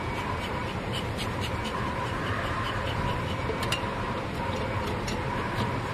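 Honeybees buzzing around the open-air hives as a steady hum, with a scatter of short, sharp ticks over it.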